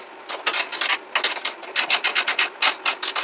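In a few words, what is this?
ratchet wrench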